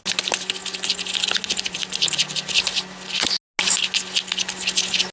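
Tarot cards being pushed and fanned through the hands one after another: a quick, quiet run of card clicks, flicks and rubs.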